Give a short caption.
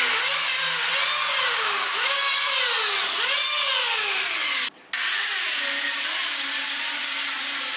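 Electric hand planer shaving a round wooden block.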